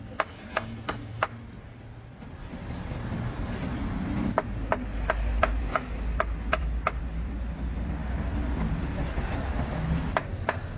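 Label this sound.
meat chopping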